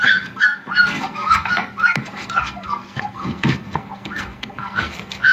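A litter of 2.5-week-old standard poodle puppies squealing and whimpering. Many short, high-pitched cries overlap, several a second, as the mother dog steps in among them to nurse.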